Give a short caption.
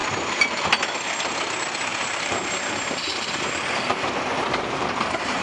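Mack LEU garbage truck's diesel engine running as the truck moves along the street, with a high whine that rises and falls with engine speed.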